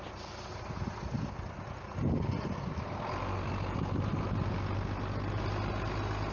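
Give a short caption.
International DT466 six-cylinder turbo diesel running steadily.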